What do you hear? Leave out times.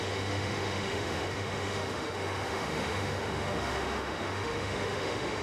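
Long rake of JHA aggregate hopper wagons behind a Class 66 diesel locomotive rolling steadily past, giving a constant, even noise of wheels running on the rails.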